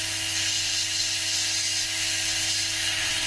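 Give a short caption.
Sandblaster blast gun hissing steadily as abrasive is blasted onto small steel jack parts inside a blast cabinet, over a steady low hum.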